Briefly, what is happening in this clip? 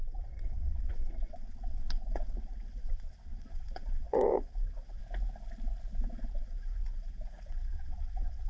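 Underwater sound picked up by a submerged camera.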